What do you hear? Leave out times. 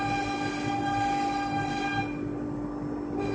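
CNC router spindle running steadily with a high whine while its bit carves a groove pattern into a furniture panel.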